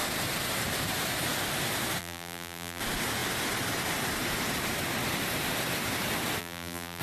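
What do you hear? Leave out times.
Steady rush of a mountain waterfall's falling water, an even hiss-like noise that does not change.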